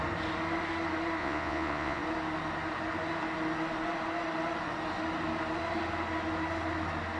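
A steady mechanical hum with a held low tone over a noisy rush, which drops away near the end.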